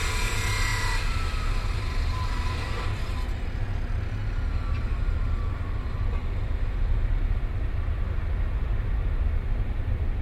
The Seagull on The Bund, Shanghai - Strange noise
Strange noise, Binaural recording, Zoom H6+ Soundman OKM II
Shanghai, China